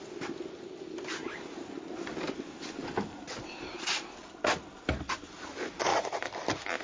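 Footsteps and handling knocks and scrapes as a stainless-steel electric kettle of just-boiled water is carried and set down on a workbench, with a heavier thud about four and a half seconds in. A steady low hum underneath fades out about four and a half seconds in.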